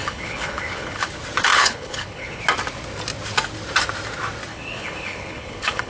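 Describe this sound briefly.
Irregular sharp clicks and clacks of camping stove gear being handled: a gas canister being fitted to a remote-canister stove's hose and a metal mug being set on the burner.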